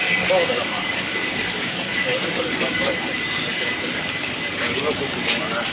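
Steady machinery noise of a bottling plant yard with a faint steady high whine, and faint voices now and then.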